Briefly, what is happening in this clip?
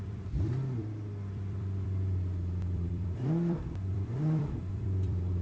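Car engine idling.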